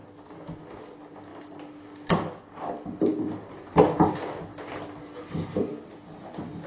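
Copper pipe knocking and scraping against timber floorboards and joists as it is worked into the floor void: a few separate knocks and scrapes, the sharpest about two and a half seconds in and again about halfway through.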